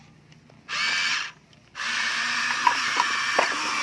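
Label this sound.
toy excavator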